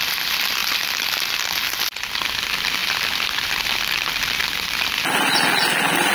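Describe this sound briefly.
Steady rain pattering, a dense crackle of drops.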